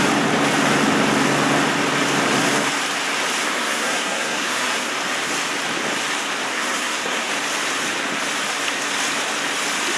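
Steady rush of water and wind noise from a boat moving over flat water, with a low motor hum that drops away about two and a half seconds in.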